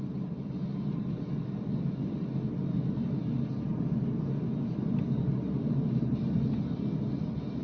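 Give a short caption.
Steady road and tyre rumble heard inside the cabin of a moving Renault ZOE electric car, with no engine noise.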